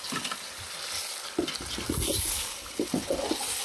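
Metal spoon stirring and scraping chicken pieces in a metal cooking pot on a wood fire, with a light sizzle. The irregular knocking and scraping starts about one and a half seconds in.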